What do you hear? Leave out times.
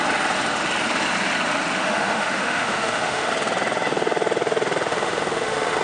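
Eurocopter EC130 air-ambulance helicopter running at flight power, lifting off and climbing overhead: a loud, steady turbine and rotor sound with a high whine.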